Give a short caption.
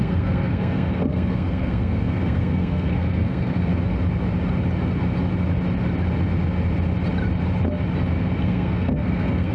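Steady noise of a car driving at speed on a motorway: engine and tyre drone with a constant low hum, unchanging throughout.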